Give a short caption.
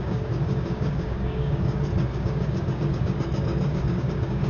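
Graphite pencil scratching on sketchbook paper in runs of quick, short shading strokes, over a steady low hum.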